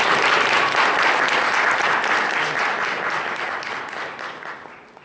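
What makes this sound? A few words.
applause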